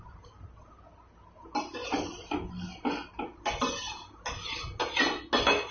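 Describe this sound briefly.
Steel cookware clattering.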